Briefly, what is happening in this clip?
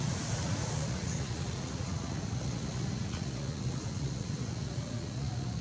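Steady low rumbling outdoor background noise with a hiss over it, and faint voices in it.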